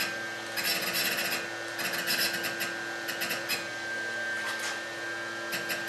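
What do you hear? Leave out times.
Stepper motors of a 6090 CNC router whining as the gantry is jogged from a handheld pendant to bring the tool over the workpiece for zeroing.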